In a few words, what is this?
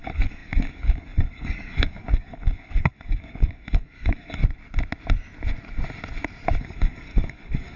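footsteps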